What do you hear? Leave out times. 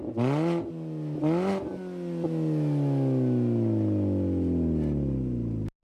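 Chevy Cruze engine through a resonator-delete exhaust that dumps out under the car, revving over and over.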